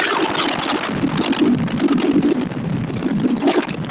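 Wind buffeting the microphone on a moving motorbike, an uneven rushing noise over faint road noise.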